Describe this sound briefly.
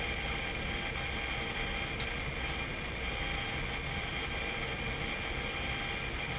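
Steady whirring hum and hiss with a few faint whining tones, like a fan or motor running in the background.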